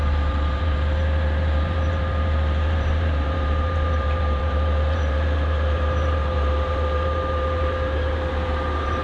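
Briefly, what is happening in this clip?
Case IH Steiger 9380 QuadTrac's 14-litre six-cylinder Cummins diesel running steadily: a deep, continuous drone with a steady whine on top.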